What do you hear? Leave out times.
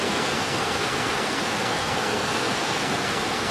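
Steady rush of a rocky forest stream.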